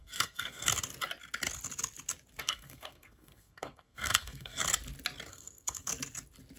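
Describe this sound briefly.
A blade cutting through dry bar soap: irregular runs of crisp, crackling crunches and scrapes, with short pauses between the strokes.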